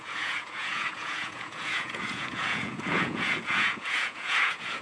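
Coarse 100-grit sandpaper rubbed by hand back and forth along a scuffed vinyl boat rub rail, a scratchy stroke about three times a second. This is the rough first grit, knocking off the big scuff marks.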